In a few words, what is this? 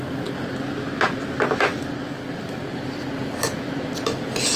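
spoon and bowl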